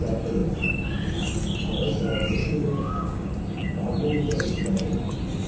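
Small birds chirping in short calls over a steady low background rumble.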